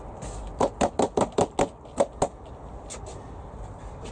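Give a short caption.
Hands spreading and working potting compost in a large plastic planter: soft scraping and rustling.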